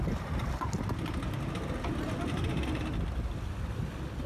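Speedboat's twin outboard motors running as the boat pulls away from the jetty, a steady low rumble.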